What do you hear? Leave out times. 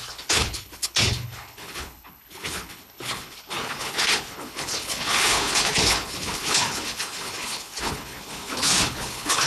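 Hammer blows knocking apart a wooden partition wall.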